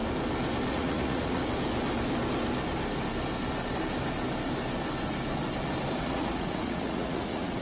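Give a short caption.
Large MAN inline diesel engine running, loud and steady, with a high whine over the engine noise.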